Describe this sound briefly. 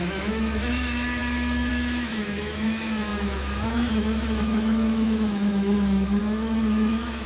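Concrete poker vibrator running with a steady motor hum while it is worked through fresh concrete. Its pitch wavers up and down.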